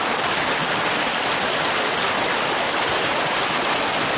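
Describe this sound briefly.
Water of a stream running, an even, unchanging rush.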